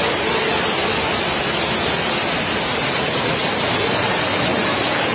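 Muddy floodwater rushing down a street: a steady, loud sound of fast-flowing water.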